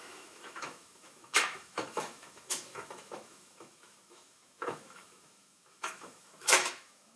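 Revox B77 reel-to-reel tape recorder being handled and opened up: a run of irregular clicks and knocks from its parts and panels, the loudest about one and a half seconds in and again near the end.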